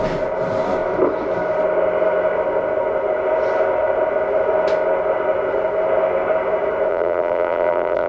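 Steady droning hum made of several fixed tones, with no speech, as from the playback of an old home-movie transfer. There is a short click about a second in and another about four and a half seconds in.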